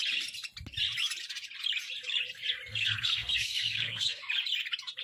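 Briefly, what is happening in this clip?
A flock of budgerigars chattering continuously in fast, high twittering and chirps.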